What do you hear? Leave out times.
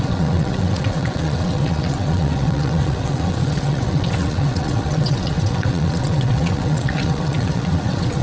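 Pieces of chicken karaage deep-frying in hot oil: a steady bubbling sizzle with scattered small pops and little splatter, over a low steady rumble.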